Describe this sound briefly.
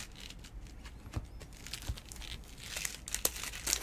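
Foil wrapper of a Topps baseball card pack being crinkled and torn open by hand, with the cards slid through in between.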